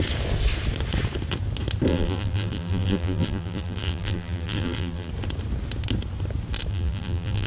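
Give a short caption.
Small twig campfire crackling and popping, with dry twigs and leaves rustling as it is fed.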